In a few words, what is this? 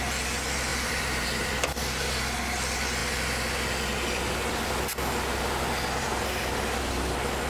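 CNC mill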